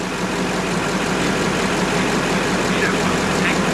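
LBZ Duramax 6.6 L V8 turbo-diesel idling steadily at normal operating temperature, through a 5-inch straight-pipe exhaust.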